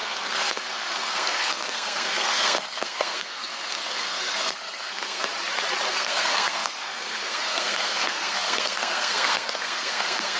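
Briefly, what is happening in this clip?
Steady rushing water noise in rainforest, with many scattered sharp ticks.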